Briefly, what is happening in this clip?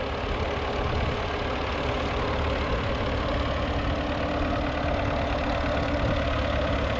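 A 1942 Fordson Model N's 4.4-litre four-cylinder petrol/TVO engine running steadily while the tractor pulls a two-furrow trailed plough through the soil.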